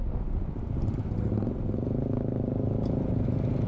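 Riding on a Honda scooter in traffic: wind rumble on the microphone over a steady motorcycle engine hum, the engine tone coming through more clearly about one and a half seconds in.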